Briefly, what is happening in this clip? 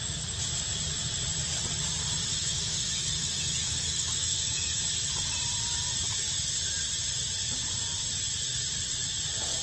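Steady, high-pitched insect chorus in forest over a low, constant rumble.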